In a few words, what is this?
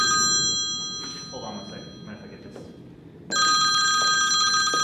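telephone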